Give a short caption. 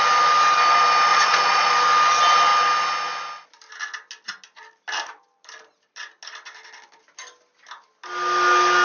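Table saw running and cutting wood.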